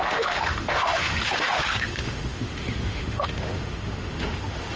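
A small hooked pike thrashing at the water surface, splashing in several bursts over the first two seconds, then quieter lapping water.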